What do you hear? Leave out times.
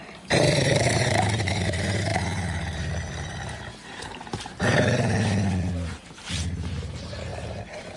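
A yellow Labrador retriever growling with teeth bared at another dog: three long growls with short pauses between them.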